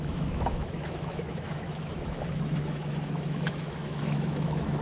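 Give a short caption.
Sea water lapping and sloshing against jetty rocks, with wind on the microphone and a steady low drone underneath.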